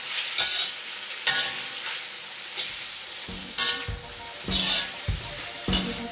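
Chicken and vegetables sizzling in a hot wok while a metal ladle stirs and tosses them, scraping and clinking against the wok about once a second, coating the stir-fry in the thickening sauce. From about halfway, dull low thumps come in between the strokes.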